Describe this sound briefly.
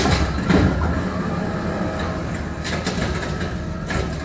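Automated side-loader garbage truck working a row of curbside bins.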